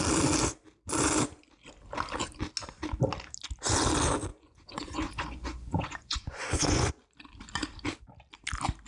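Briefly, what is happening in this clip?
Close-miked crunching and chewing of whole green chili pepper kimchi, many crisp crunches in quick succession.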